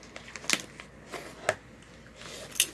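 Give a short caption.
Eating popcorn from a small resealable plastic bag.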